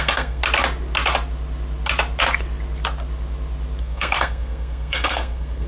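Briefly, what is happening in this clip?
Computer keyboard keys pressed one at a time in separate clicks and quick pairs at an uneven pace, each press stepping a debugger through the code one instruction at a time. A steady low hum runs underneath.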